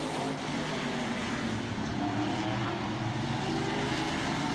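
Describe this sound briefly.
NASCAR Modified race cars' V8 engines running hard around a short oval, heard from trackside.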